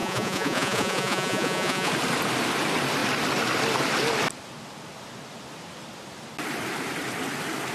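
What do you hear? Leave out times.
Shallow stream water rushing over rocks, a steady hiss of running water.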